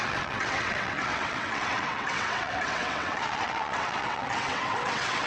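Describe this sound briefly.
Indoor ice hockey game.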